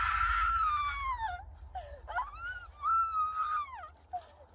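A young woman screeching: a run of long, high-pitched screams, each sliding down in pitch as it trails off.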